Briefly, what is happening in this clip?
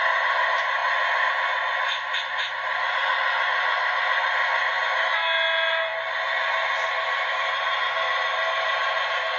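CSX freight train cars rolling past, heard as a video played through a computer's small speakers: a steady rolling noise, thin and tinny with no bass.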